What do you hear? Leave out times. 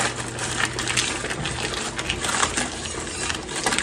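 Wire whisk stirring a thick milk-and-cream-cheese sauce in an enamelled pot, the wires scraping and clicking irregularly against the pot.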